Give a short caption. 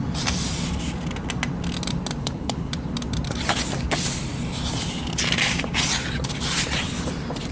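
Pages of a glossy photobook being turned and smoothed by hand: irregular soft paper swishes and rustles over a steady low hum.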